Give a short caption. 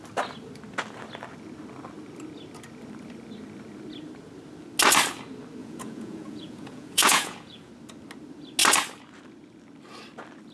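Pneumatic brad nailer driving 1.5-inch brads into OSB. It fires six sharp shots.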